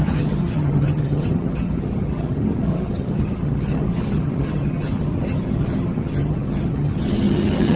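Gillette 7 O'Clock safety razor with a Topaz Platinum blade on its second use scraping through stubble under the nose in short, quick strokes, about three a second, stopping near the end. The shaver found this blade pulling and tugging.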